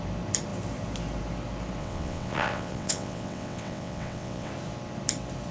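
Small fly-tying scissors snipping the spandex rubber legs of a stonefly nymph fly: three short, sharp clicks spaced a couple of seconds apart, with a fainter tick and a soft rustle between them.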